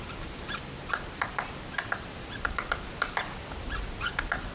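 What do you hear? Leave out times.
American three-toed woodpecker pecking at ponderosa pine bark as it forages.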